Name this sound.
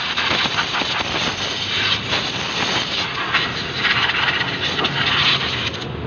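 engine, metal parts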